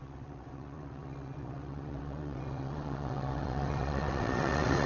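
Metra diesel passenger locomotive approaching and passing close by, its engine hum growing steadily louder to a peak about five seconds in as it draws level.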